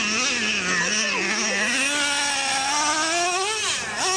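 Traxxas Revo 3.3's two-stroke nitro engine running hard as the RC truck drives. The pitch climbs steadily from about two seconds in, drops sharply near the end, then climbs again.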